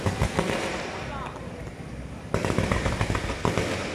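Fireworks going off in a rapid run of crackles and pops, loud through the first second, easing off, then loud again from about two and a half seconds in, as ground fountains spray sparks for a firework salute.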